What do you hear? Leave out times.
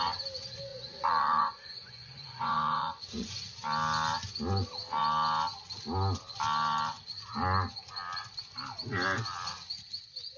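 A wildebeest herd calling at night.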